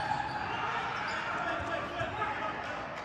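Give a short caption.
Volleyball play in an indoor gym: the ball is struck and hits the court in sharp irregular impacts.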